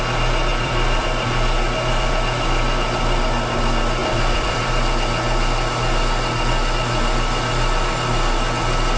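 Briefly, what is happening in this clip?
Milling machine running with an end mill taking a light finishing pass across the face of a cast radiator tank.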